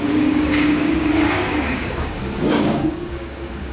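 Elevator running with a steady hum and low rumble. About three seconds in comes a louder, short clatter, after which it turns quieter.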